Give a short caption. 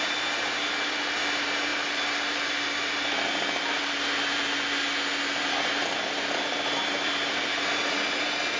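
Electric hand mixer switched on and running steadily, its beaters whisking egg whites in a glass bowl.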